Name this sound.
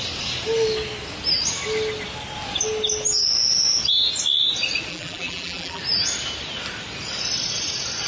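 birds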